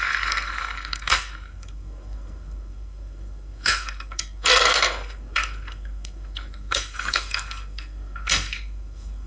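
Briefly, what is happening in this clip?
Small diecast toy cars clinking and clattering as they are handled and set down, with irregular sharp metallic clicks and short scraping sounds.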